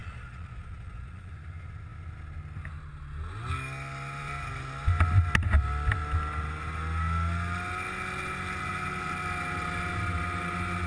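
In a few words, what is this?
snowmobile engine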